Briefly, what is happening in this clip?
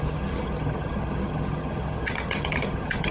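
Typing on a computer keyboard in several quick bursts of keystrokes, with a few single clicks in between.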